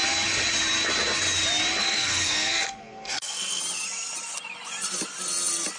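Cordless drill spinning a wire wheel against the steel flange of a transmission pan, scrubbing off old gasket material. The motor whines steadily, drops out briefly about two and a half seconds in, then runs again at a lower pitch.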